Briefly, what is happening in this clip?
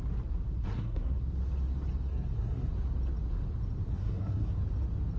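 Volkswagen Kombi van driving along a paved road: a steady low engine-and-road rumble.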